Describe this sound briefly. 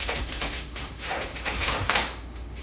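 Two dogs playing and wrestling with a toy on a hard laminate floor: many quick clicks and taps of claws and paws.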